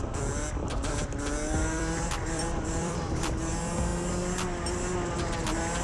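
Derbi Senda 50cc two-stroke single with an unrestricted CDI and an aftermarket Enox exhaust, running at high revs on the back wheel. The engine pitch climbs about a second in, then holds high and steady. Heavy wind rush on the microphone runs under it.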